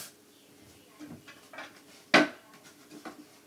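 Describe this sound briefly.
Scattered knocks and handling bumps as someone moves about and shifts a small chair.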